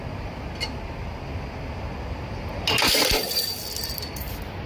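Automatic feeding riveting machine cycling once about three seconds in: a loud metallic clash with two sharp knocks in quick succession as the head sets two rivets in a steel strap, followed by a brief high metallic ring.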